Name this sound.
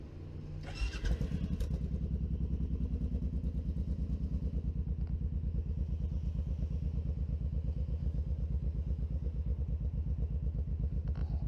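motorcycle engine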